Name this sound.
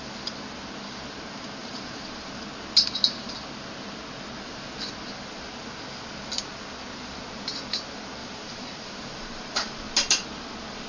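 kitchen utensils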